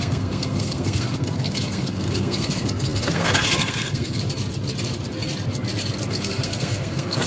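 2p coins clinking and dropping in an arcade coin pusher machine, with a louder clatter of coins about three seconds in, over the steady din of arcade machines.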